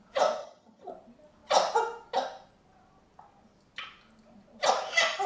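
African grey parrot giving a string of about five short, harsh, noisy bursts with pauses between them.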